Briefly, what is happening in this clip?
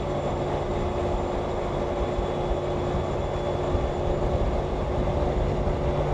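Steady engine drone and road noise of vehicles cruising at highway speed, with a low hum held at one constant pitch throughout.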